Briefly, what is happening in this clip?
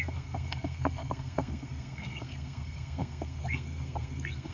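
Doe rabbit licking and mouthing her newborn kit clean: faint, irregular small wet clicks and nibbling sounds over a low steady hum.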